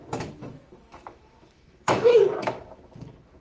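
Plastic rods and player figures of a tabletop mini foosball game clicking and knocking against the ball and frame, with a loud knock about one and a half seconds in. A short vocal exclamation follows the loud knock.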